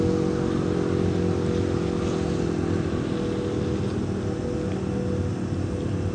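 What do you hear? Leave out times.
Distant outdoor warning sirens sounding steady tones at several pitches at once, slowly fading, over a low rumble of background noise.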